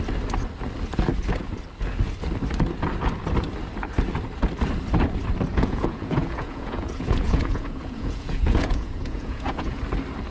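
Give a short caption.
Mountain bike riding down a rough dirt trail: tyres running over dirt, roots and rocks, with the bike rattling and knocking over the bumps, and wind rushing on the microphone.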